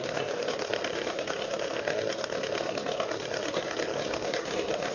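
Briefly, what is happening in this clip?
Ford Pinto 2-litre OHC inline-four engine running.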